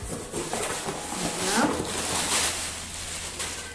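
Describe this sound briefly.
Paper and plastic packaging rustling and crinkling as a parcel is unpacked by hand, with scattered light handling knocks.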